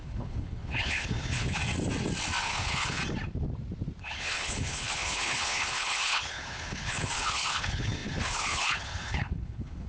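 Handheld circular saw cutting through lumber in four runs with short pauses between, starting about half a second in and stopping near the end.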